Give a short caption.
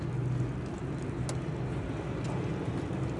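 Steady low rumble of distant city traffic, with a few faint scattered clicks.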